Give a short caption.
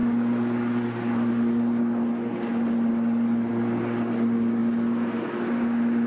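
Electric lawn tractor's Motenergy ME1004 motor and spinning mower blades running under mowing load with a loud, steady hum.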